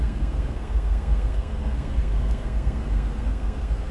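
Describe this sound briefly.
Freight train cars (tank cars and covered hoppers) rolling past, heard from inside a car as a steady low rumble.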